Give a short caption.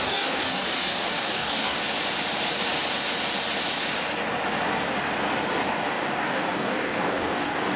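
A circular sawmill is running under power from an International UD18 engine, with the blade sawing boards off a log. It makes a loud, steady mechanical noise.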